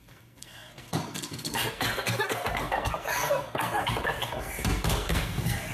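Kids coughing, gasping and laughing from the burn of extremely spicy instant noodles, starting about a second in, with a few low thumps around the middle.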